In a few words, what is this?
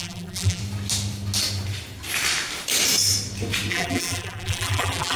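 pipe handling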